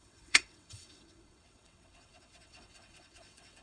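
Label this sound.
marker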